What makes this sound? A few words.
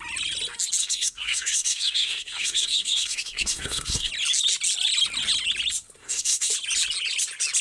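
budgerigar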